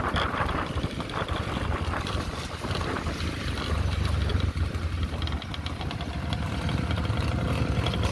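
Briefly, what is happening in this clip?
Motorcycle engines running as a group of bikes rides together.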